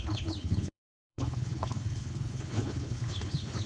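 Chickens peeping in the background: quick runs of about four short, high, falling peeps near the start and again near the end, over a faint low hum. The sound drops out completely for about half a second, about a second in.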